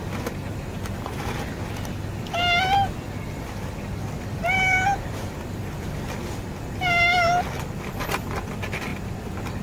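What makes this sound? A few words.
cat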